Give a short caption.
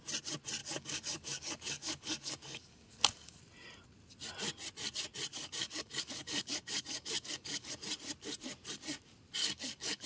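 Hand saw cutting through the woody root stem of an ileng-ileng shrub in quick, even back-and-forth strokes.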